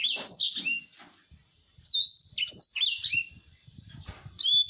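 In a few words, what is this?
songbird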